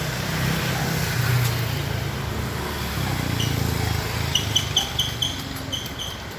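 Low, steady rumble of a running motor vehicle. About halfway through, a run of short high-pitched chirps starts, about three a second.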